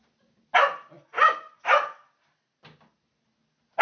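A dog barking: three loud barks in quick succession starting just under a second in, then one more near the end.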